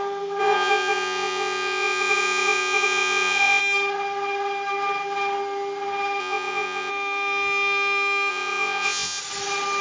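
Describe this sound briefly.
CNC engraving router with an automatic tool changer: a burst of compressed-air hiss as the spindle takes a tool.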